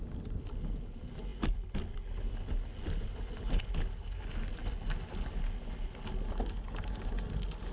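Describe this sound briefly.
Gravel bike rolling over a dirt and rock trail: tyres crunching, with rattles and occasional sharp knocks from the bike. A constant low wind rumble sits on the GoPro's microphone.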